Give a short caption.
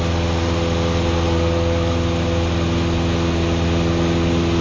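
Cessna 172's piston engine and propeller droning steadily in flight, heard from inside the cabin.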